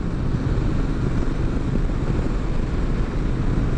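Triumph Street Twin 900 cruising at highway speed, heard from the rider's seat: a steady, even rush of wind with engine and road noise underneath.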